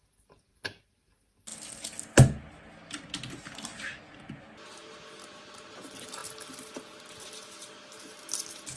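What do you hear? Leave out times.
Scattered small clicks and ticks of objects being handled, with a few sharp knocks.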